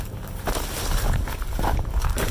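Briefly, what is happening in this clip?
Footsteps of a person walking, a scatter of irregular soft steps and crunches over a low rumble of phone-handling noise.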